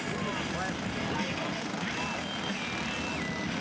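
Racing go-kart engines running on a dirt oval, a steady droning mix of several small engines out on the track, with a thin high whine that steps down in pitch through the second half. Faint voices of people around the track are mixed in.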